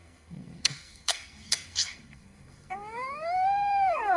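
Shiba Inu puppy yawning with a squeaky, high-pitched whine that rises and then falls, lasting about a second and a half from a little past the middle. A few faint clicks come before it.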